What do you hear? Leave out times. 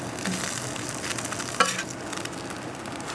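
Onion burgers and buttered buns sizzling on a hot steel flat-top griddle.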